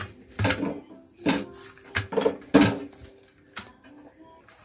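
Pizza-cutter wheel pressing and rolling through a toasted stuffed bread sandwich, knocking and scraping on the steel plate beneath with a brief metallic ring. About five strokes come in the first three seconds, then only a couple of faint clicks.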